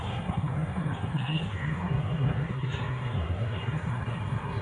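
Steady outdoor background rumble, with a few faint bird chirps about one and a half seconds in.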